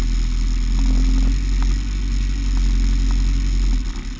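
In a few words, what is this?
car engine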